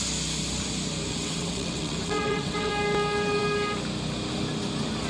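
Small narrow-gauge steam locomotive's whistle sounding: a short toot and then a longer steady blast of about a second, following a fading hiss of escaping steam.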